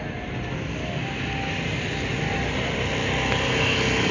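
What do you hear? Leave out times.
An engine approaching, its noise growing steadily louder.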